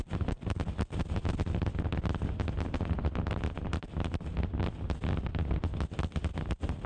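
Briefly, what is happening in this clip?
Super Heavy booster's Raptor engines during ascent: a steady deep rumble with dense, irregular crackling.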